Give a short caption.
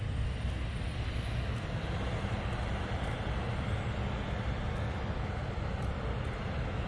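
Steady outdoor road traffic: a continuous low rumble with a hiss over it, and no single vehicle standing out.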